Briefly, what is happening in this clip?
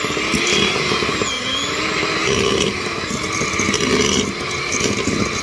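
Electric hand mixer running in a stainless steel bowl, creaming butter and sugar. Its motor whine wavers up and down in pitch as the beaters meet the mix, with frequent short clicks and knocks.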